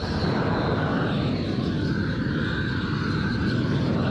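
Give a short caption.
Gas roofing torch burning at full flame, a loud steady rush of noise, as it heats the felt underlay to melt it onto the wall edge.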